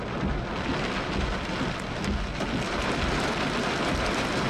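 Heavy rain pelting the roof and windshield of a moving car, heard from inside the cabin over the car's low road rumble; the downpour gets denser and a little louder about halfway through.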